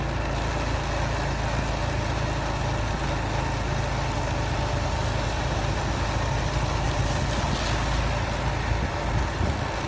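Motorcycle engine running steadily at low riding speed, with an even hiss of tyres through shallow flood water on the road.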